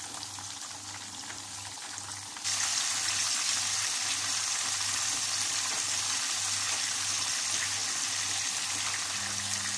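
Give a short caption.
Split whole fish shallow-frying in oil on parchment paper in a pan.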